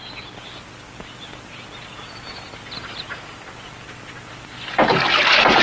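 Near quiet with a few faint bird chirps for most of the stretch. About four and a half seconds in, water starts running at a kitchen sink.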